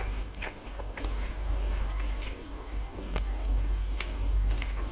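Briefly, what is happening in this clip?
Close-miked chewing of soft durian sticky rice in sweet coconut sauce: wet mouth clicks and smacks, with a few louder sharp sounds from the wooden spoon and mouth, over a steady low hum.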